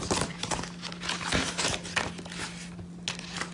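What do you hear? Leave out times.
Plastic Blu-ray case being handled and opened on a table: sharp clicks and knocks of the plastic.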